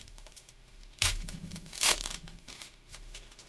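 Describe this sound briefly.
Foil wrapper of a 2022 Panini Certified Football card pack being crinkled and torn open by hand.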